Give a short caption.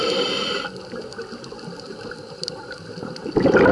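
Scuba diver breathing through a regulator.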